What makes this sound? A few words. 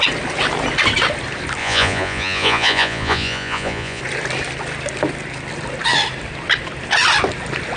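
water birds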